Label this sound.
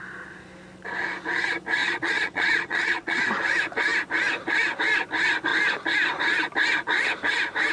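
wire saw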